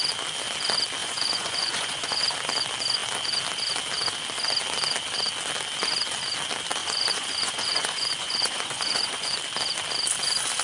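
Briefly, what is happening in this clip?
Insects calling.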